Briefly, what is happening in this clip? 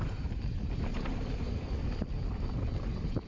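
Wind rushing over an action camera's microphone as a mountain bike descends a dirt and gravel trail. Through it come the crunch of the tyres and many short rattles and knocks from the bike over the bumps.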